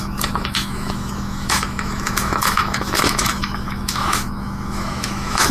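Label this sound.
plastic sleeve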